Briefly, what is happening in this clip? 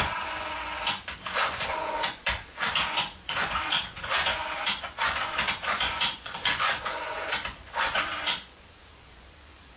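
A corded telephone being picked up and a number dialled.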